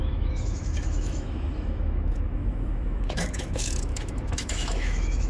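A handful of sharp clicks and knocks from a steel plate and tape measure being handled, over a steady low rumble. A high, rapid trill sounds twice in the background, about half a second in and again near the end.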